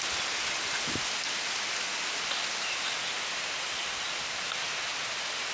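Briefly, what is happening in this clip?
Steady outdoor background hiss, with a few faint clicks as a knife pries apart a fire-roasted coconut shell and the halves are handled.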